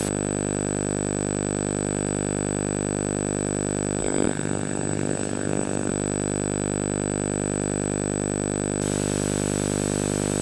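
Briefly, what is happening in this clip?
Steady electrical hum with many overtones and a thin high whine, over tape hiss, from an old VHS tape's soundtrack.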